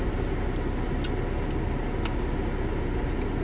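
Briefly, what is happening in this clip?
Steady low rumble and hum inside a parked car's cabin with the engine running, with scattered small clicks and taps of chopsticks against a plastic ramen bowl.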